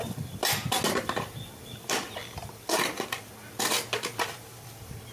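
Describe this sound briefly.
Irregular sharp clicks and smacks from eating at the table: chopsticks, a ceramic bowl and chewing.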